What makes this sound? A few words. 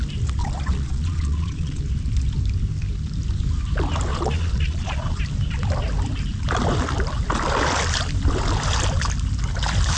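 footsteps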